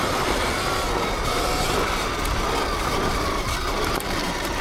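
Sur-Ron electric dirt bike being ridden: a steady rush of riding noise with a faint high whine in it.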